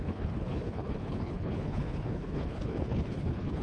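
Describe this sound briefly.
Wind buffeting the microphone: a steady rush of noise, heaviest in the low end, with no distinct engine note standing out.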